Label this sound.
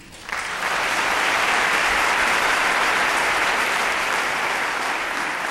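audience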